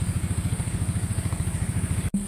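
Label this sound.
engine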